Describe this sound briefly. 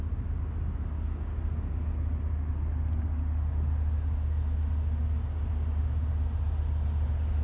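A steady low engine drone under a haze of wind and water noise, slowly growing louder.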